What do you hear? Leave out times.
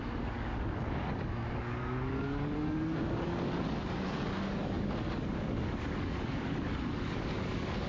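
Sport motorcycle engine running at highway speed under heavy wind noise on the microphone.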